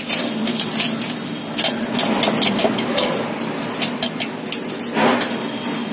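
Small plastic-foil coffee sachet crinkling and rustling as instant coffee powder is shaken and tapped out of it into a stainless-steel mixer-grinder jar of ice cubes, a steady run of light crackles and ticks.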